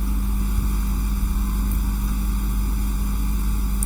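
Steady low electrical hum over a faint even hiss, unchanging throughout, with no other sounds.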